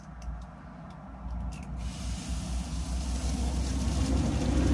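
A knife tapping an eggshell a few times, then the egg dropping into hot fat in a frying pan and sizzling, the sizzle growing louder.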